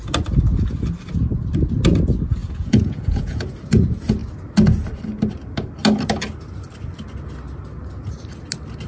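Irregular plastic clicks and knocks as an Audi Q3 washer jet assembly is pulled from the bonnet and its washer hose and wiring connector are unclipped, over a low rumble of hand-handling noise.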